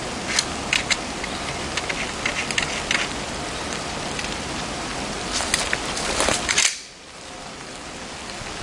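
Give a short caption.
Scattered sharp metallic clicks and knocks from a 12-gauge shotgun being handled and worked, with a few louder single clicks among fainter ticks. There is no shot: the primer-only .223 cartridge in the barrel insert does not fire.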